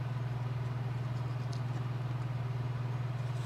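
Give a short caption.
A steady low hum of some running machine or appliance, with a couple of faint small scrapes from fingers handling and cleaning a small metal toy-train coupler.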